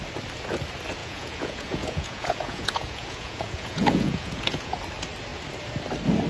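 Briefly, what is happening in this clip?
Giant panda chewing a steamed corn bun: irregular wet clicks and smacks.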